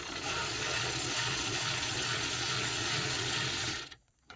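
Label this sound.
power tool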